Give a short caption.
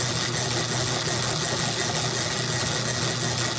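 Dayton power hacksaw running.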